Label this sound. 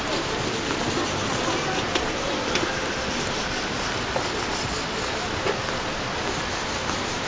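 city ambience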